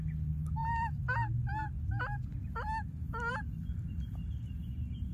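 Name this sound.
monkey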